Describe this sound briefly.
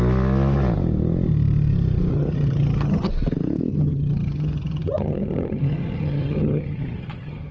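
Hero Honda single-cylinder motorcycle with an aftermarket M4 exhaust and no dB killer, loud, its engine note climbing and falling again and again as it is revved.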